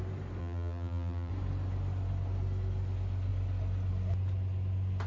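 A small ferry's engine running with a steady low drone. There is a single light click near the end.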